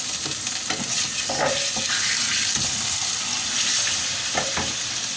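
Ground pork sizzling in hot oil in a nonstick frying pan, with a wooden spatula scraping and pushing the meat across the pan in several short strokes over a steady sizzle.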